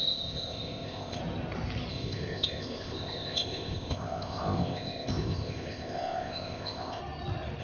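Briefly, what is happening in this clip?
Indoor volleyball play echoing in a large hall. Several sharp hits and bounces of the ball come at intervals, with short high squeaks of shoes on the wooden court at several points and players' voices in the background.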